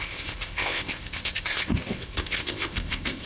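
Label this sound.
carving tool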